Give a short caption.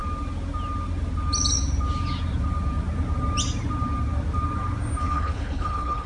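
A truck engine idles steadily with a low drone.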